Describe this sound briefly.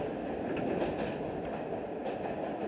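R68 subway car running through a tunnel.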